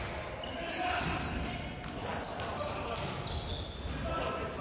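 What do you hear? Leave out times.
Sounds of a basketball game in a large, echoing sports hall: a basketball bouncing on the wooden court, with players' voices calling out throughout.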